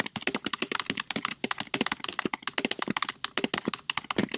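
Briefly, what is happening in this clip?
Fast typing on a computer keyboard.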